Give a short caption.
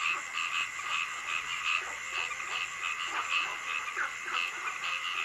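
Night chorus of frogs croaking in rapid, evenly repeated calls over a steady high insect-like trill.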